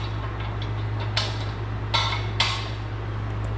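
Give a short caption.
Zinc-plated steel washers, lock washers and nuts clinking and jingling as they are picked from loose piles on a concrete floor and fitted onto bolts through a steel shop-press frame.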